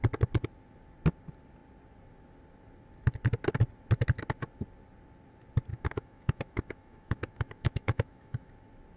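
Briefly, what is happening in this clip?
Computer keyboard typing: runs of quick keystrokes broken by short pauses, over a faint steady hum.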